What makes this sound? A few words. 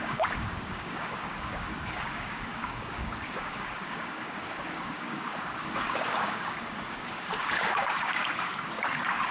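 lapping water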